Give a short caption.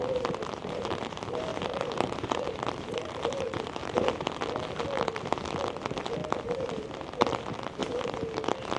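Steady rain falling, a dense even hiss full of small irregular drop ticks.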